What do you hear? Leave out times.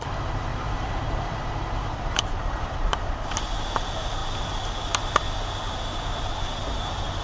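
City bus interior, with the engine and road noise running as a steady low rumble under a hiss.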